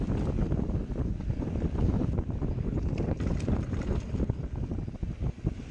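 Mountain bike riding fast down a dirt singletrack: wind buffeting the action camera's microphone over the rumble of tyres on dirt, with frequent small clicks and rattles from the bike on the rough trail.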